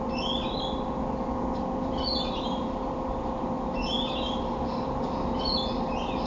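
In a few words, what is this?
bird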